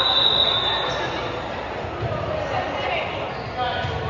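Volleyball referee's whistle: one short, steady blast about a quarter of a second in, signalling the serve, over voices echoing in the gym.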